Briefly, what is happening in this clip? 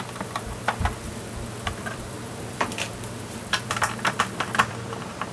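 Irregular small clicks and taps of a precision screwdriver and screws being worked out of a robot vacuum's plastic top cover and set down on the desk.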